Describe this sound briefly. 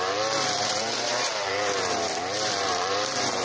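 Alpina Star 55DP two-stroke petrol brushcutter running at high revs while its 3 mm square nylon line cuts through tall grass.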